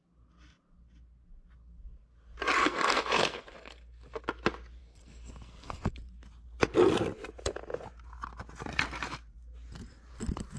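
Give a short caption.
Irregular handling noises of tools.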